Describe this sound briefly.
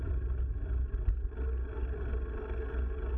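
Wind rumble on the microphone and rolling trail noise from a mountain bike being ridden.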